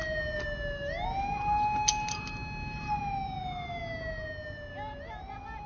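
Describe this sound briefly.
Emergency vehicle siren wailing in the distance.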